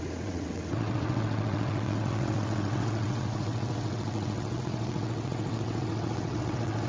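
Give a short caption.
Tractor diesel engine running a Sonalika wheat thresher by its drive, a loud steady mechanical drone with the threshing machinery working under load.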